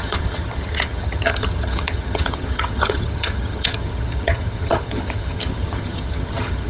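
Sharp plastic clicks and taps of an iPhone 6 being pressed and snapped into a clear plastic phone case, a dozen or so scattered irregularly, the loudest about two-thirds of the way through.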